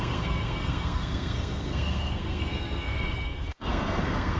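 Wind rumbling on the microphone over road and traffic noise while riding a scooter, a few faint high steady tones above it. The sound cuts out for an instant a little before the end.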